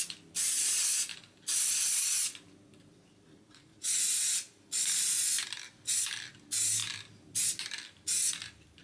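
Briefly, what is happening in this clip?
Aerosol spray-paint can hissing in separate bursts.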